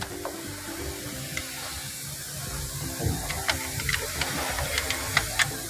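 Scattered sharp metallic clicks and knocks of hand tools working a dowel-pinned part loose on a Komatsu diesel engine, over a steady machine hum and hiss.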